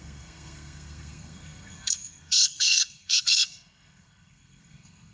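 Black francolin calling: one harsh phrase of five short notes, starting about two seconds in and lasting about a second and a half. The notes after the first come close together.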